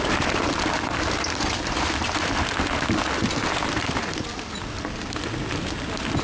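Mountain bike rolling along a dirt trail: a steady crackle of tyres on dirt and gravel, with frequent small clicks and rattles from the bike.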